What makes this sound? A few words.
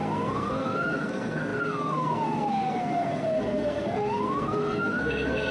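siren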